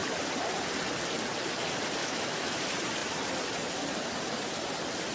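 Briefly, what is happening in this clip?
Floodwater rushing down a flooded street in a steady, loud rush of churning water, the street running like a river after a night of heavy rain.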